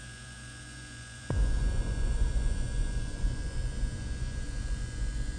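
Coil tattoo machine buzzing, a rough low-pitched hum that comes in suddenly and loud about one and a half seconds in, after a quieter steady low hum.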